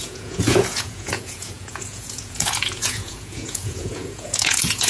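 Sticky clear slime mixed with lipstick being stretched, folded and squeezed by hand, giving off faint, irregular wet crackles and pops in small clusters. The loudest come just after the start and about four and a half seconds in.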